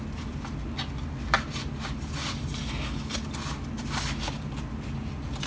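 Cardboard box-set packaging and discs being handled: faint rustling with scattered light clicks and taps, and one sharper click about a second in.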